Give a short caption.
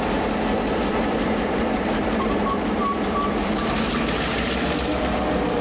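Heritage EMD diesel-electric locomotives running, their two-stroke diesel engines giving a loud, steady pitched drone.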